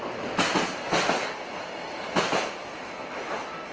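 Freight train's container wagons rolling past at speed: a steady rumble with the wheels clacking over rail joints in quick pairs, three pairs in all.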